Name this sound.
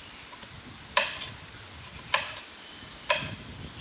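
cooking utensils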